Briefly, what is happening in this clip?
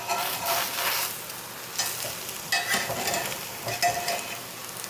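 Metal tongs scraping and clicking against a cast-iron skillet several times as oyster mushrooms are turned over, over a quiet, steady sizzle of the mushrooms searing in a dry, oil-free pan.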